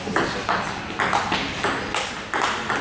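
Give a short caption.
Table tennis rally.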